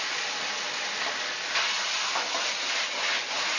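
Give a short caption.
Fresh ho fun noodles stir-frying in a wok over a gas wok burner at full heat: a loud steady hissing and sizzling, with a metal ladle scraping and clanking against the wok many times.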